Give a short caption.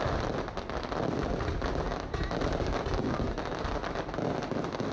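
Aerial firework shells bursting in a continuous barrage, the bangs following one another in an unbroken run with no pause.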